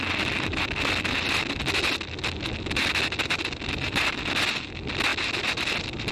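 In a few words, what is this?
wind noise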